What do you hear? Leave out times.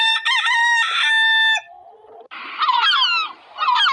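Chickens.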